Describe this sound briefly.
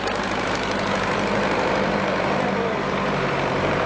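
Belarus tractor's four-cylinder diesel engine running steadily under load as it hauls a loaded trailer along a rutted mud track.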